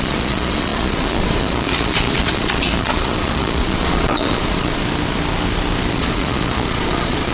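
Computer keyboard keys clicking in a short run about one and a half seconds in, then one louder knock near the middle, over a steady fan hum.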